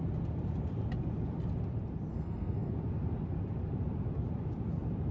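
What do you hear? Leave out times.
Steady low cabin noise inside an Airbus A350-900 airliner in flight: the rush of airflow and its Rolls-Royce Trent XWB engines, with a few faint clicks.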